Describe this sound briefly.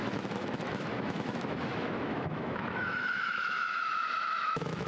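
Aerial fireworks shells bursting in a dense, continuous barrage of bangs and crackling.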